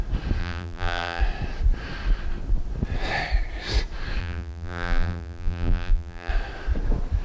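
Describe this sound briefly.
A man breathing hard from exertion, a steady run of short, quick breaths in and out while doing single-leg split squats.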